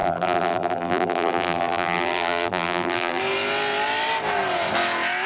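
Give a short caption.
Drift car's engine revving hard up and down through a slide, the revs rising and falling again and again.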